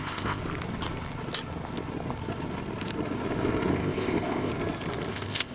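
A large pot of water at a rolling boil on a burner: a steady rushing, bubbling noise, with three sharp clicks.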